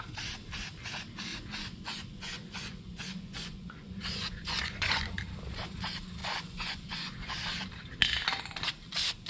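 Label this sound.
spray can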